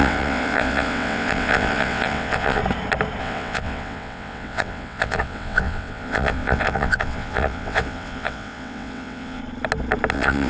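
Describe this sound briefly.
Dual-sport motorcycle engine running at low speed on a rocky dirt trail, with frequent sharp clacks and rattles as the bike and its luggage jolt over the stones.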